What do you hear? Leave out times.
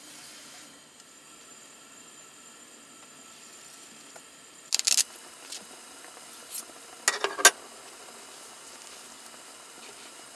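Portable gas stove burning with a steady hiss.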